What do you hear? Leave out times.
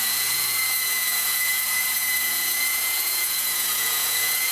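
E-flite CX3 Huey micro RC helicopter in flight: a steady high-pitched whine from its small electric motors over the hiss of its coaxial rotors. The pitch wavers slightly as it manoeuvres.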